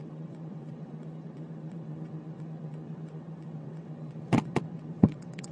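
Steady low drone of a car driving, heard inside the cabin. Near the end come a few sharp, unevenly spaced clicks.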